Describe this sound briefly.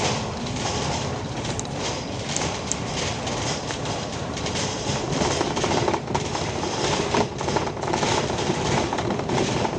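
Alexander Dennis Enviro500 MMC double-decker bus under way, heard from inside the upper deck: engine and driveline running with a steady hum, amid body rattles and knocks.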